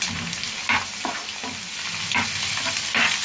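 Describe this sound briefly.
Shallot, onion, garlic and egg frying in oil in a non-stick frying pan with a light sizzle, while a wooden spatula stirs and scrapes against the pan in a string of sharp knocks.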